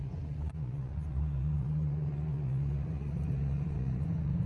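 A motor vehicle's engine running steadily at idle, a low, even hum.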